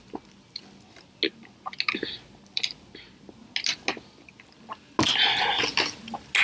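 Close-miked mouth sounds of a person chewing food and sipping a soda through a straw: soft, scattered wet clicks. About five seconds in, and again just before the end, come two louder noises, each lasting under a second.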